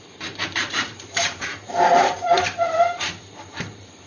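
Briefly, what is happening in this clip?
A cutter blade scraping around a pivot to score a circle into a sheet of sunmica (decorative laminate), in runs of short rasping strokes with pauses between them.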